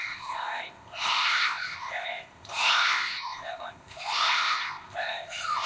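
A group of children shouting together in unison, one loud shout about every one and a half seconds, in time with taekwondo punches drilled on a count.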